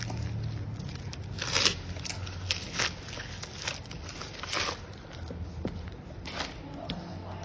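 Plastic packaging crinkling and crackling as it is handled and a boxed phone screen assembly is slid out of its clear plastic bag, with scattered sharp crackles, the loudest about two seconds in.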